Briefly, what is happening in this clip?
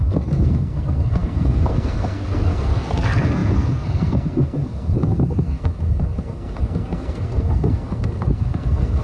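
Strong wind buffeting the microphone over choppy water rushing and slapping against a sailing kayak's hull in rough surf.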